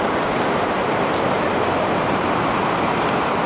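Steady rush of fast creek water running over rapids and riffles.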